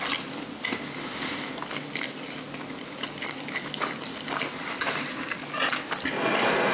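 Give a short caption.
Table knife and fork cutting a chicken burger on a plate: the blade sawing through the bun, with cutlery clicking and scraping against the plate.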